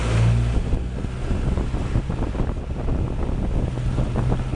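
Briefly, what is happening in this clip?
Vehicle engine running steadily under load, heard from inside as it climbs a steep street, its pitch rising and falling with the throttle.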